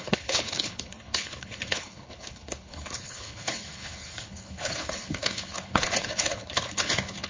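Crinkling and rustling of a paper pudding-mix packet being handled and shaken out over a pot, a run of irregular crackles that grows busier a little after the middle.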